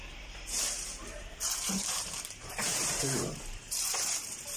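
Plastic packaging of sterile medical supplies crinkling as it is handled on a counter, in four or five short bursts about a second apart.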